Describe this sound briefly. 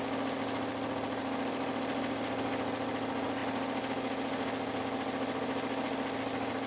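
Brother NQ470 domestic sewing machine stitching fast and steadily in free-motion quilting, its motor humming under the rapid needle action of the spring-loaded free-motion foot.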